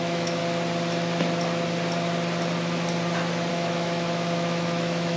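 Glassblowing torch burning with a steady hiss, over a steady hum.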